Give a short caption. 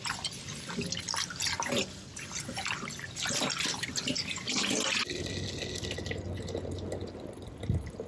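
Tap water running into a stainless steel bowl of blanched pork ribs as they are rinsed in a sink.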